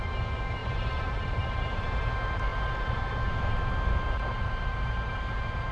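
A car driving on a snow-covered road, heard from inside the cabin: a steady low rumble of tyres and engine, with a few steady high tones held over it.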